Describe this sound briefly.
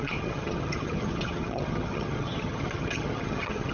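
Close-up eating of king crab: wet chewing and smacking of crab meat, with many short clicks and cracks as the crab leg shells are handled and pulled apart.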